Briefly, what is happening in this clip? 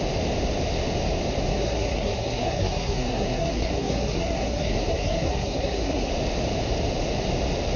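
Waterfall: water pouring steadily over a wide curved weir into churning white water, a constant heavy rush weighted toward the low end, unchanging throughout.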